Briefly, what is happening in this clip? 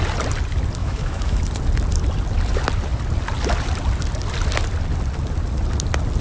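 A fire crackling, with frequent irregular sharp pops and snaps, over a steady bed of running, trickling water with a low rumble beneath.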